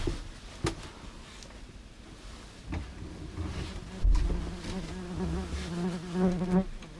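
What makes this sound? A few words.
wasps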